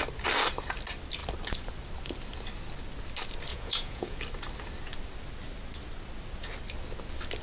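Close-miked chewing of a mouthful of rice and fish curry eaten by hand, with wet lip smacks and mouth clicks at irregular intervals.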